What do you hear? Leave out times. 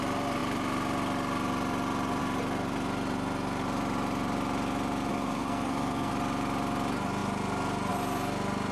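Small gasoline engine of a Red Rock towable mini backhoe running steadily, driving the hydraulics as the bucket digs through wet, rocky mud.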